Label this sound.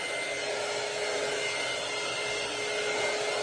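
heat gun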